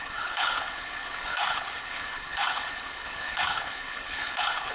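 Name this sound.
ticking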